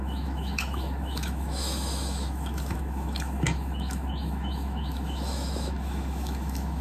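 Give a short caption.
Close-miked eating sounds: chewing and wet mouth clicks and smacks from someone eating fried chicken and noodles by hand. Short runs of rapid, high chirps recur in the background over a steady low hum.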